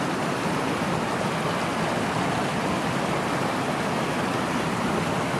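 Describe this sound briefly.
Shallow rocky stream rushing over and between boulders, a steady, even sound of running water.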